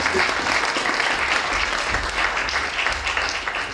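Audience applauding, a dense, steady clapping that eases a little near the end.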